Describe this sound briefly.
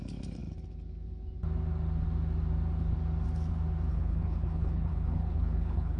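Chainsaw running at full throttle in a felling cut through a large, very wet trunk, its pitch sagging under load and recovering again and again as the wet wood clogs the saw.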